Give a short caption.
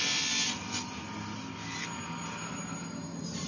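Abrasive chop saw with a motor-driven cut-off disc, running and grinding through steel bar stock in several separate cuts. A steady motor hum alternates with harsher, brighter grinding noise.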